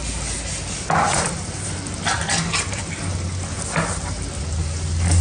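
A tin can being handled on a stone countertop: a sharp metallic click about a second in, then a few lighter knocks.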